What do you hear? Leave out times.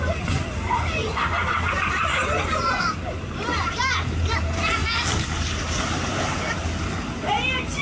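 Children playing and calling out, their voices scattered and indistinct, over a steady low hum.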